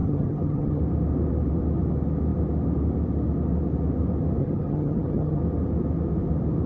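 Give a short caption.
Steady jet engine and airflow noise heard inside the cabin of an Airbus A321-200 airliner, a constant low rumble with a faint hum in it and no change in level.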